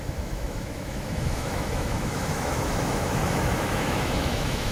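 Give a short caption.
Ocean surf breaking, with wind buffeting the microphone in a heavy, fluttering low rumble.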